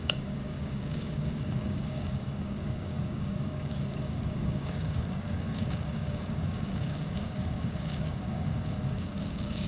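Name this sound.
deep frying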